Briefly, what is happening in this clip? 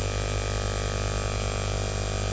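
Steady electrical mains hum and buzz from the sound system.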